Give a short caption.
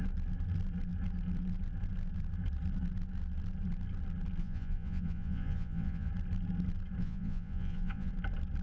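Wind buffeting a GoPro's microphone on a moving bicycle, a steady low rumble.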